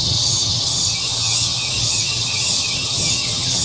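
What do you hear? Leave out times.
Dense insect chorus: a steady, evenly pulsing high-pitched buzz, with a few faint short chirps over it and a low steady drone beneath.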